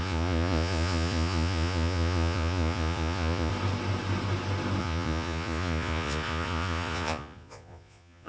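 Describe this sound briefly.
Luxor WM 1042 washing machine's drain pump humming steadily as it pumps the water out of the drum.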